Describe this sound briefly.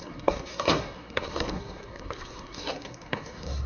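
Wooden spatula stirring a thick curry of chicken, masala and curd in a metal pot, scraping and knocking against the pot's sides and bottom in irregular strokes.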